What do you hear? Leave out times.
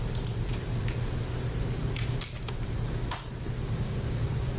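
A few computer keyboard keystrokes.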